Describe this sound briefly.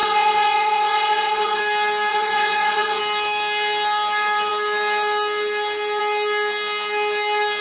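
Indian Railways WAP-7 electric locomotive sounding a long, steady, loud horn note that holds one pitch without rising or falling.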